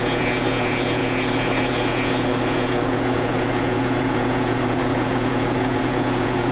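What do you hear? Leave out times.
Round-column mill-drill running steadily with an even motor hum while its spindle turns an edge finder.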